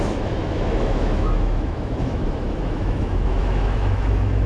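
Steady wind rumble on a GoPro Hero 10's microphone from riding a bicycle, mixed with road noise.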